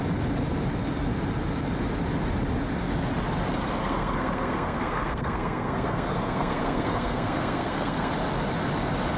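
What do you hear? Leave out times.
Steady engine and tyre noise of a diesel car driving on worn, patched asphalt, heard from inside the cabin.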